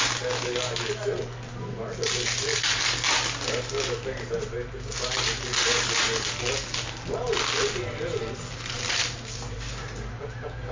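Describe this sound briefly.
Trading-card pack wrappers being torn open and crinkled by hand, in several short bursts of crinkling, over a steady low hum.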